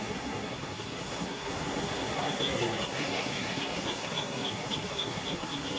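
Sea surf breaking and washing up on a beach, a steady rushing wash of water. From about halfway through, a run of short, high chirps repeats a few times a second over it.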